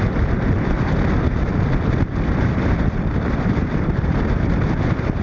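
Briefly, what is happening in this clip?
Steady wind buffeting a camera mounted on the outside of a moving 1941 Chevrolet, with the car's road noise rumbling underneath.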